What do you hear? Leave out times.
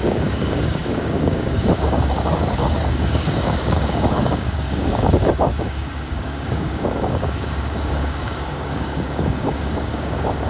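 Heking HK150SD amphibious excavator's diesel engine running as the machine works.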